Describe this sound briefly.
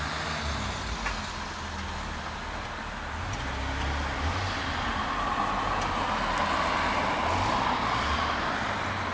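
Road traffic: motor vehicles driving along the street.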